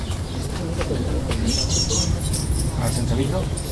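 A person coughing twice, about a second in, while small birds chirp in short high bursts.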